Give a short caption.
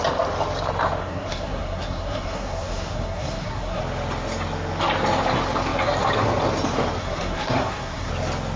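Hyundai wheeled excavator's diesel engine running steadily, with repeated spells of clattering as the bucket scrapes up broken bricks and rubble and tips them into a dump truck bed.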